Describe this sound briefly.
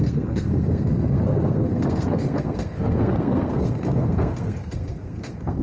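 Motor vehicle running along a bumpy dirt road: a steady low engine-and-road drone, with wind buffeting the microphone and frequent short knocks and rattles.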